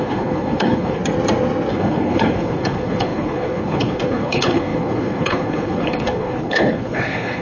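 Wrench and hand tools clinking on the rear anti-roll bar drop link and its bolts as the link is unbolted. Irregular sharp metal clicks, the loudest about six seconds in, over a steady faint hum.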